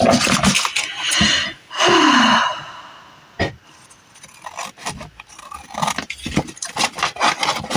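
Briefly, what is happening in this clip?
Paper and cardboard packaging being worked by hand.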